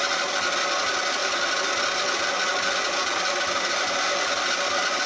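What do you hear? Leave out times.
1968 Suzy Homemaker toy washing machine running steadily on a wash cycle: its small battery-powered motor spinning the gears that drive the agitator.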